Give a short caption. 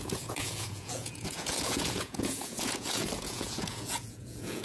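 A cardboard box and the packaging inside it handled and opened.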